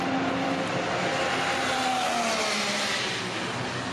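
Racing car engines running on the circuit, a steady engine drone with one engine note falling in pitch about two seconds in.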